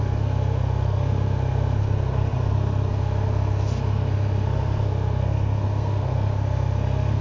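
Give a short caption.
2021 Kawasaki Z900's inline-four engine idling steadily through its stock exhaust, with no revving.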